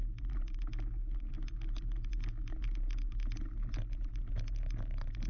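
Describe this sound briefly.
Mountain bike riding over dirt singletrack, heard from the bike itself: a steady low rumble of wind on the microphone and tyres on the trail, under a constant clatter and rattle as the bike goes over bumps, roots and leaves.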